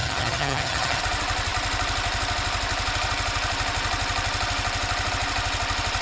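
Yamaha Exciter 155 VVA's single-cylinder four-stroke engine idling with a steady, even beat, recorded close up on the bike.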